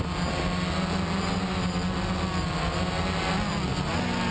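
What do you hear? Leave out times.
A DJI Phantom 1 quadcopter's four brushless motors and propellers whirring loudly close to the on-board camera, a steady hum with a slight wobble in pitch.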